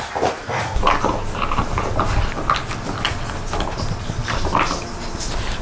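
A border collie making small sounds: a scattered run of short, sharp clicks and soft noises, with no barking.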